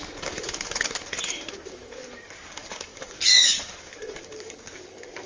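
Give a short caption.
Many caged pigeons cooing over one another without a break.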